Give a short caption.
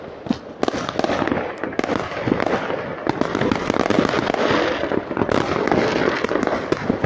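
Many fireworks going off at once: a dense, continuous stream of bangs, pops and crackle from aerial shells and firecrackers, with no break.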